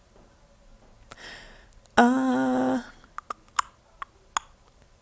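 A person humming a short, steady "mmm" about two seconds in, followed by a few faint clicks.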